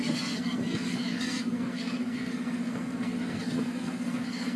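Gulls calling over the boat, a rapid run of squawks in the first second and a half and a few more near the end, above the shrimp trawler's diesel engine running steadily.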